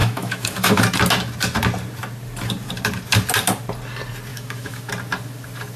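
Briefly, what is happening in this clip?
Clicks and knocks of a circuit board being handled and set down into a sheet-metal TV chassis.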